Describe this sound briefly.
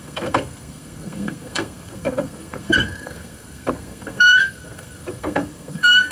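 Scattered metal clinks and knocks of tools and suspension parts being handled as a front steering knuckle and shock fork are fitted.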